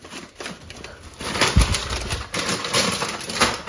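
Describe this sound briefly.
Kitchen dishes and utensils clattering: many quick clicks and taps, with a few dull thumps.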